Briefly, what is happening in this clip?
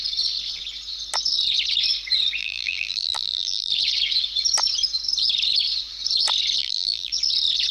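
A dense chorus of small birds chirping without pause.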